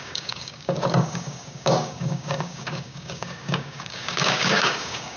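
Handling noise from a bundle of shielded cables with circular plug connectors being gathered up: rustling, with a handful of light knocks and clicks as the connectors and cable touch the bench and the box, the sharpest about one and a half seconds in.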